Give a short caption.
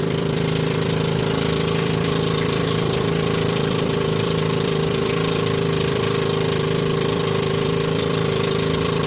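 Outrigger fishing boat's engine running steadily while underway, one unchanging note with no rise or fall in speed.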